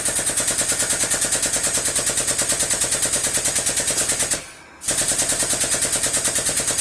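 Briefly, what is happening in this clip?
Air-powered wrench hammering rapidly and loudly as it drives a broaching press, pushing a high-speed-steel keyway broach through a cast-iron pulley bore on the final cutting pass.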